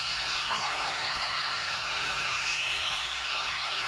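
Corded electric hair clippers buzzing steadily as they shave hair off a head down to the scalp.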